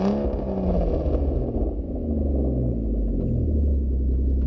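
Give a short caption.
Ford Fusion's 3.5 L Cyclone V6 exhaust being free-revved in park.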